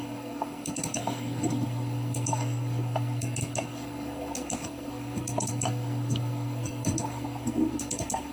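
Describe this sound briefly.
Computer mouse clicking at irregular intervals as folders are opened, single clicks and quick pairs.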